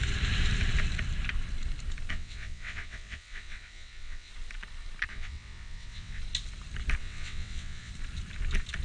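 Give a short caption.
E-mountain bike riding a rough dirt singletrail: wind buffeting the microphone, tyres rolling over the ground, and a steady stream of clicks and rattles from the bike jolting over roots and stones.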